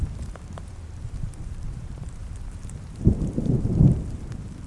Cabris - Thunder, Cabris
A storm approaches Cabris
13 September 2009